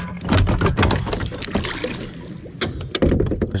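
A string of knocks, clunks and clicks of gear being handled on a fibreglass bass boat's deck, densest in the first second and a half, over a faint low steady hum.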